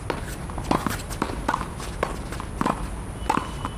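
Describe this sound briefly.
Tennis ball hit over and over against a practice wall.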